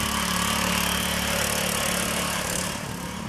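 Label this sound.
small engine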